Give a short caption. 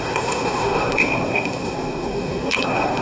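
Dry grass and reeds rustling and brushing against a person creeping through them, over a steady low hum.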